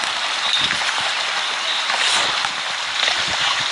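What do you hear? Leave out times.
Shallow, fast river water rushing over a riffle.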